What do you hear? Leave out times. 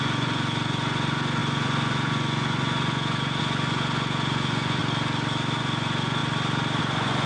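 Small loader's engine running under load, its speed rising and falling several times as the machine works.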